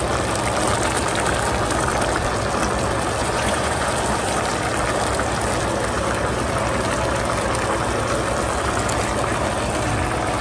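Pot of mung bean soup on a gas burner, simmering with a steady bubbling hiss as it heats back toward the boil after cabbage and bitter gourd were added. There is one small click near the end.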